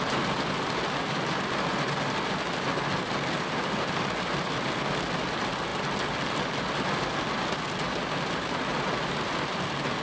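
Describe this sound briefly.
Steady rain falling, an even continuous hiss with no separate drops or thunder standing out.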